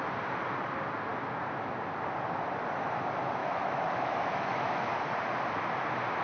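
Four rear-mounted Soloviev D-30KU turbofans of an Ilyushin Il-62M airliner at climb power after takeoff: a steady jet roar that grows slightly louder about three and a half seconds in.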